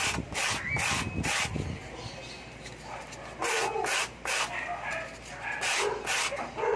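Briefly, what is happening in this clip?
Polystyrene foam discs rubbed against each other by hand, giving short bursts of squeaky scraping, one after another, with pauses between strokes.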